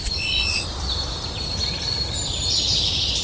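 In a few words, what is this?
bird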